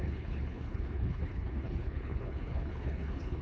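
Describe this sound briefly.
Steady, low rumble of a twin-engine jet airliner's engines as it climbs out after takeoff.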